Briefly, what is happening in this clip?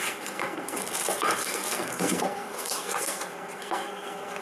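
Hands opening a cardboard phone box and taking out its contents: cardboard flaps and tray scraping and tapping, and plastic wrapping rustling, with scattered clicks and knocks throughout.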